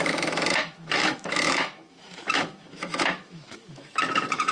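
Metal parts scraping and rubbing together as they are handled: a series of short, irregular rasping bursts, with a longer scrape about three and a half seconds in.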